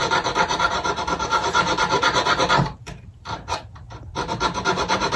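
Jeweler's hand file rasping back and forth across the ends of a silver ring band braced on a wooden bench pin, in quick repeated strokes with a pause of about a second and a half midway. The ends are being filed flat so they meet without gaps for soldering.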